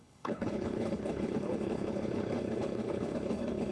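Yamaha 750 stand-up jet ski's two-stroke engine firing up at the push of the start button about half a second in, then idling steadily.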